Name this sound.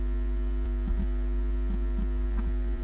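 computer mouse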